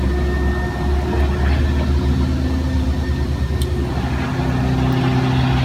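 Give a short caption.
An engine running steadily with a low hum, with two light clicks.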